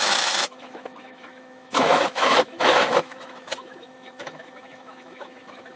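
MIG welder arc crackling for one short tack weld, about half a second long, just after the start. About one and a half seconds in come three short, rougher bursts of noise on the steel, with a steady hum and a few light clicks underneath.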